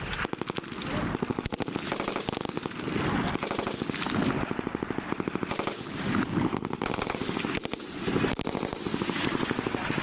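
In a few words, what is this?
machine gun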